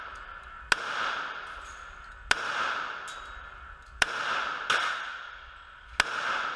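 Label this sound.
pistol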